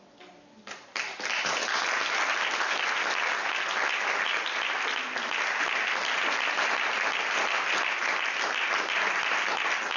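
Audience applauding: the clapping breaks out suddenly about a second in and then holds steady, dense with many hands.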